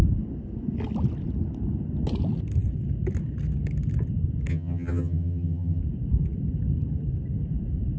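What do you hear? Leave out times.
Water sloshing and splashing around a hunter's waders as he moves among floating duck decoys, over a steady low rumble.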